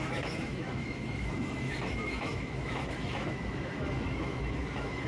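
Electric suburban local train running on the rails: a steady rumble with irregular sharp wheel clacks over rail joints and points, and a steady high-pitched wheel squeal.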